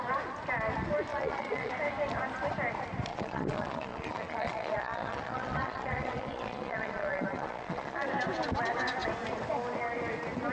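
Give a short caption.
A horse's hoofbeats as it canters on a sand arena surface, under steady background chatter of voices.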